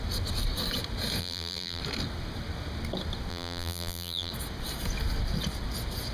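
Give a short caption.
Hand tool scraping and picking at a styrofoam core and water-rotted wood: small, irregular scrapes and clicks.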